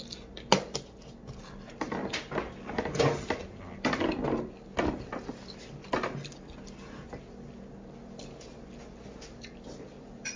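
Close-up eating and handling of a fried egg roll over a glass plate. There are sharp clicks and clinks, the loudest about half a second in, and a busy stretch of crackly chewing noise from about one and a half to four and a half seconds in, then only a few faint ticks.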